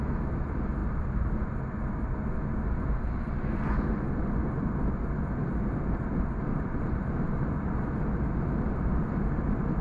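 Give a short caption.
Steady road and engine noise inside a moving car's cabin.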